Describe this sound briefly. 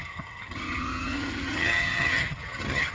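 Dirt bike engine revving up and down repeatedly while being ridden hard along a rough trail, heard close up from the rider's chest, with frequent short knocks.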